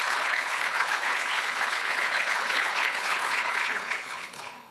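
Audience applauding, dying away in the last second.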